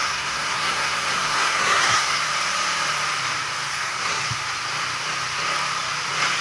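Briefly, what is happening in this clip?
Engine and road noise of a vehicle driving in city traffic: a steady low engine hum under a hiss of wind and tyres, with a few light knocks.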